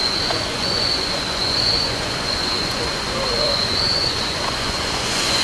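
Crickets trilling steadily at one high pitch, the sound swelling and easing a little every second or so.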